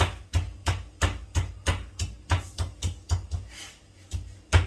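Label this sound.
mortar and pestle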